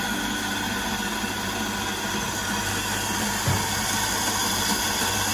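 Victoria Arduino Mythos espresso grinder's motor starting and running steadily as it grinds coffee beans into a portafilter, with one light knock about three and a half seconds in.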